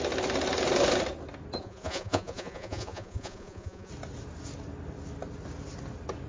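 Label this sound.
sewing machine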